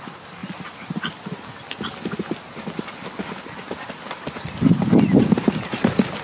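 Hoofbeats of a cantering ex-racehorse on grass turf. They are faint at first and grow much louder from about four and a half seconds in as the horse comes close.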